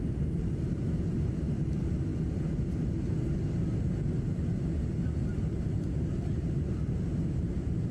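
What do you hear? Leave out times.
Cabin noise from a Boeing 747-400 climbing out after takeoff on its Rolls-Royce RB211 engines: a loud, steady rumble with a lot of bass.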